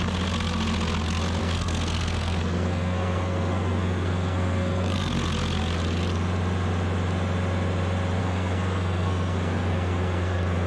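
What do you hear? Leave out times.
Rayco RG50 stump grinder's engine running steadily under load while its cutter wheel grinds a maple stump and its roots. A harsher, hissing grinding noise comes over the engine in stretches.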